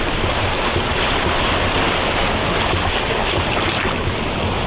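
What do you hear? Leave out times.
Wind buffeting the microphone over a steady rushing wash of sea noise, with no distinct engine tone standing out.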